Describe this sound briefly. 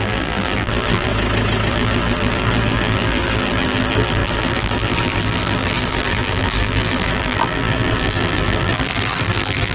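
Toyota car engine idling, with cracks and crunches from objects crushed under its tyre.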